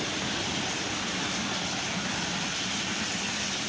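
Passenger train coaches passing close by at speed, making a steady rushing noise of wheels on rail and air.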